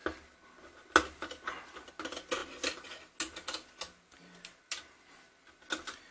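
Irregular light clicks and taps as a PTFE tube is handled and worked through the slot in a small 3D printer's aluminium case.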